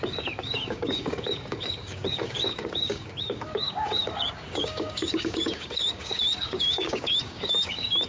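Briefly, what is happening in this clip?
A group of ducklings peeping continuously in short, high, repeated calls, with quick tapping as they peck feed off a hard plastic surface.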